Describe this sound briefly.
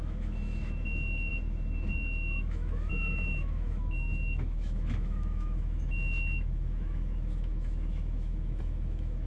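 A stationary tram, heard from inside, with the steady low hum of its onboard equipment.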